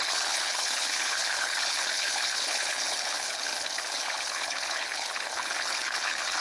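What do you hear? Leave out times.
Thin potato slices frying in hot oil in a small pan.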